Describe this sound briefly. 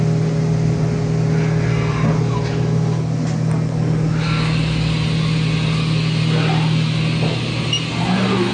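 1998 Haas VF-2 CNC vertical machining center powered up with a steady hum.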